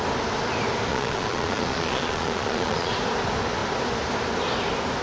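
Honey bees from an opened hive buzzing steadily, a mass of bees on the frames making an even hum.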